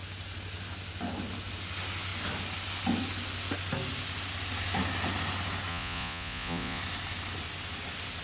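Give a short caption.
Ribeye steaks sizzling steadily on the hot grates of a gas grill. A few sharp metal knocks and clanks come through it.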